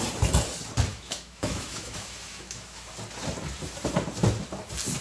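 Cardboard boxes scraping and knocking against each other, with plastic bubble wrap crinkling, as an inner box is pulled out of a larger shipping box.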